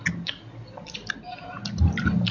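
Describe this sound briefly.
Close-miked eating sounds: chewing and wet mouth noises, with a string of short sharp clicks at irregular intervals.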